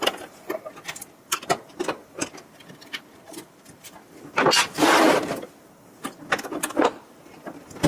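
Handling noise from pulling a graphics card out of a desktop PC: scattered clicks and taps of metal and plastic, a longer scraping noise about four and a half seconds in, and a cluster of clicks and rattles near the end as the card comes out of its slot.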